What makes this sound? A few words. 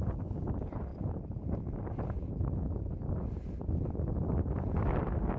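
wind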